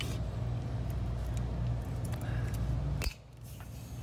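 Hands handling a folding e-scooter's stem, with faint clicks over a steady low rumble. One sharp click comes about three seconds in, and the rumble drops away right after it.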